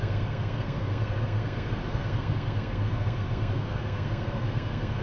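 A vehicle engine running steadily at constant speed: an even, low hum with no change in pitch.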